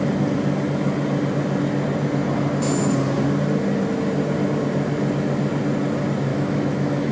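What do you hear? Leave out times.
Iveco Crossway LE bus's Iveco Cursor 9 six-cylinder diesel engine running steadily, heard from inside the bus.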